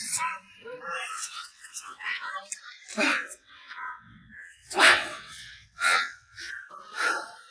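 A man catching a large Muscovy duck: irregular bursts of wing flapping and scuffling, the loudest about four and a half seconds in, mixed with his wordless grunts and breathing.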